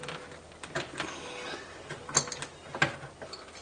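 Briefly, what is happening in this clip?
Hand tools working a bolt hole in the floor panel: scattered faint clicks and scrapes.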